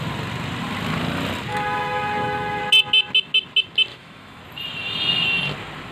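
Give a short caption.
Motorcycle riding in city traffic: steady engine and road noise.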